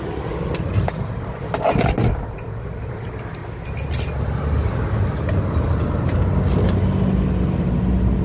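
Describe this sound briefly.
Handling noise.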